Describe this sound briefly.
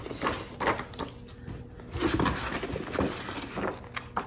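Large paper posters being handled, rustling and crackling in a string of irregular short bursts.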